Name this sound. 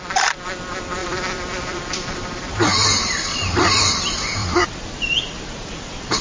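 bee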